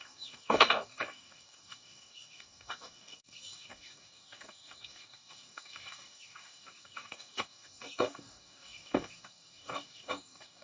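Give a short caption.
Hand saw cutting in quick back-and-forth strokes.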